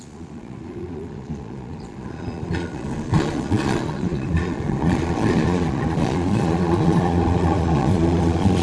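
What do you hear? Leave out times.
Keihan 600 series two-car tram running past close by on street track.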